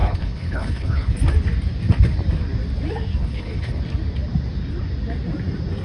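Outdoor ambience at a ballfield: faint distant voices over a steady low rumble, with a few sharp knocks, the loudest about one and a half seconds in.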